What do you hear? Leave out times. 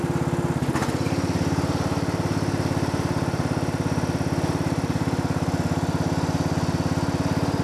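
Craftsman riding lawn tractor's engine running steadily while the tractor is driven along.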